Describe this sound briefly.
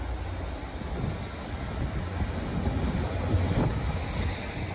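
Northern Class 156 diesel multiple unit running past, its underfloor diesel engines droning low and its wheels clicking over the rail joints.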